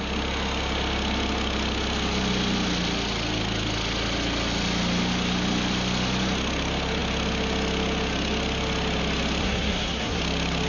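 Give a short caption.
Woodland Mills HM126 portable bandsaw mill cutting a pine log: its gasoline engine runs under load while the band blade saws through the wood.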